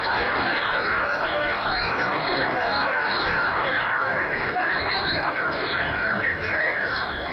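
Many caged songbirds singing at once, a dense overlapping chorus of chirps, trills and whistled phrases from competition birds hung side by side.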